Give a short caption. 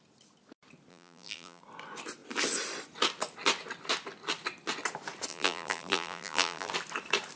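A person eating spicy black-bean noodles (bul-jajang) close to the microphone.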